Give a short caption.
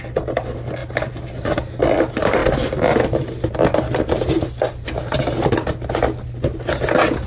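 A cardboard mailing box being handled and opened by hand on a desk: irregular scraping, tearing and rustling of cardboard and paper, with sharp knocks as the box is set down and moved.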